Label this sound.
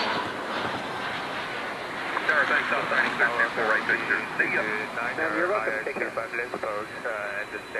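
jet airliner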